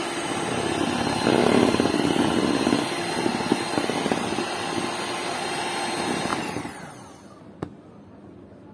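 Kenwood electric hand mixer running steadily as its beaters whip cake batter, then switched off about six and a half seconds in, the motor whine sliding down as it winds to a stop. A single sharp click follows.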